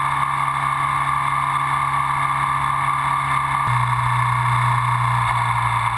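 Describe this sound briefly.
Ducati Sport 1000's air-cooled L-twin engine running at road speed, with steady wind noise rushing over the microphone.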